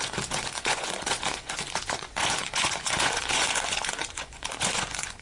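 Thin plastic Lego polybag crinkling and rustling in the hands as it is pulled at to get it open, a dense run of irregular crackles that eases for a moment near the end.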